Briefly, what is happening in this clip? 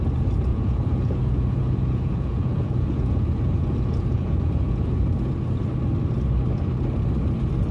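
A Ford Cargo 712 light truck's diesel engine running at a steady, even speed on the highway, with the rush of road noise under it.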